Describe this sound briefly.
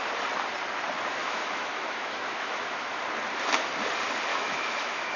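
Steady rushing of a flowing salmon creek, with a couple of brief sharp clicks.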